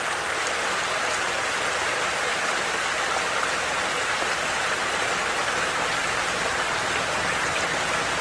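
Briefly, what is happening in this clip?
Water spilling over a low weir into a foaming pool, a steady, even rush of running water.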